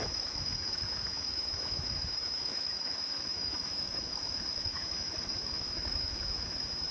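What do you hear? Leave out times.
Fish and vegetables cooking in a wok over a wood fire, with a few sharp clicks of the wooden spatula against the pan.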